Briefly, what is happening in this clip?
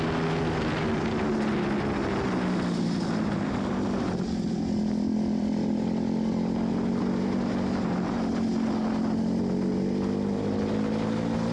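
Homemade go-kart's engine running while driving, its pitch falling and rising with the throttle.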